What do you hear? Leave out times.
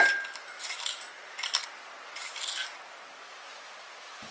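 Spoon clinking against a glass Pyrex measuring jug.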